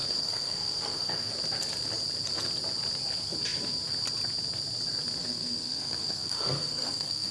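Crickets trilling in one steady high-pitched tone, with a few soft scrapes of a plastic spatula stirring noodles in a wok.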